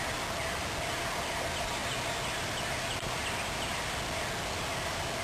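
Steady outdoor marsh background with faint, scattered short animal calls, and a single sharp click about three seconds in.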